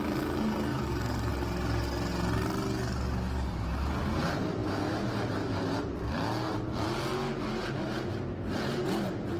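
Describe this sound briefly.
Grave Digger monster truck's supercharged V8 revving hard as the truck drives and wheelies, the engine pitch rising and falling with the throttle.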